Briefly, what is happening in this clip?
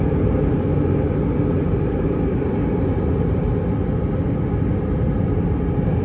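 Steady cabin noise of an Airbus A319-132 in flight on its approach, heard from a window seat over the wing: rushing airflow and the hum of its IAE V2500 turbofan engines, with a few steady droning tones running through it.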